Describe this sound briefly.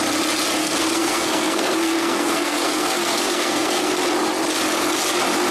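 Motorcycle engine running at a steady, even note as the bike circles the vertical wooden wall of a Wall of Death drum, heard from the centre of the drum.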